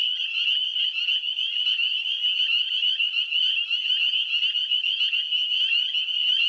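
A dense spring breeding chorus of many frogs: a loud, unbroken wall of overlapping high, rising peeps.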